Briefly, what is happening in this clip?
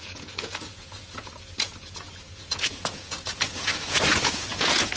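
Paper crackling as a letter burns over a bathroom sink, with scattered sharp clicks.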